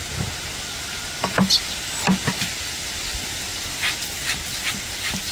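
Metal dough scraper knocking on a wooden board while dough is cut into pieces: two sharp knocks about a second and a half and two seconds in, the second the loudest, followed by a few lighter taps.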